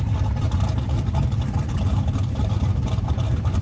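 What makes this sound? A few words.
truck engine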